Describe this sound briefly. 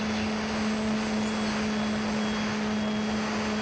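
Electric motor and propeller of a lightweight homemade radio-controlled airplane running in flight. After a short rush at the launch it holds one steady pitch throughout, over a constant rush of air.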